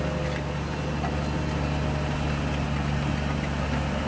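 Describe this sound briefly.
New Holland T7.270 tractor's six-cylinder diesel engine running steadily under load as it pulls a reversible plough through stubble. A steady low engine hum throughout.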